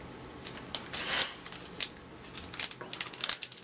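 Hands handling baseball cards and a foil wax pack on a tabletop: a run of short clicks, scrapes and wrapper crinkles, with a longer rustle about a second in.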